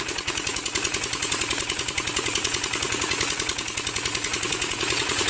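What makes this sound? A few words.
diesel engine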